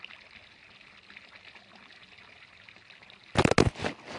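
Steady splashing of water pouring from a pipe outlet into a stream. About three and a half seconds in, a loud cluster of knocks and rustling as the recording phone falls off its tripod into the plants.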